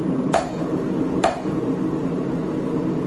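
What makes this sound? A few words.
hammer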